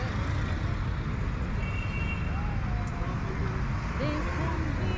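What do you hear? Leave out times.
Busy city-street traffic: the steady rumble of buses, cars and motorbikes passing close by.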